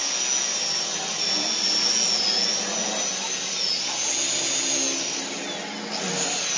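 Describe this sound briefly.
Electric rotary polisher running with a high, slightly wavering motor whine as its pad works compound into dull car-door paint.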